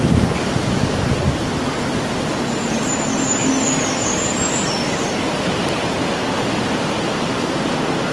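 Steady rushing background noise with no distinct events, and a brief run of faint high chirps about three seconds in.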